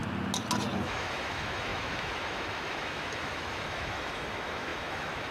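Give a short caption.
Steady rushing noise of river water.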